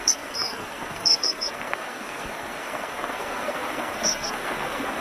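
Shallow stream running over stones, a steady rushing of water, with short high bird chirps in small groups: one near the start, a quick run of three about a second in, and two more about four seconds in.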